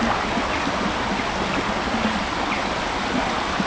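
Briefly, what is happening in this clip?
The River Dove, a shallow river, running over rocks in small riffles: a steady sound of flowing water.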